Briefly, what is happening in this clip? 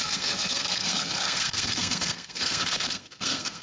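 Steel wool scrubbing over the wet painted face of a metal sign to strip off the loosened paint, in runs of strokes broken by short pauses.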